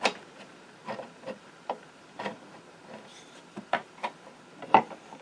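Plastic-faced mallet tapping the bearing block and shaft of a Singer 15-91 sewing machine to nudge them into line: about ten light, uneven taps on the cast-iron mechanism, the first and one near the end the sharpest.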